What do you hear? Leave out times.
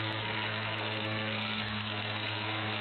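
Electric motor and propeller of a HobbyZone Super Cub LP radio-controlled plane in flight, heard close from an onboard camera with wind rush.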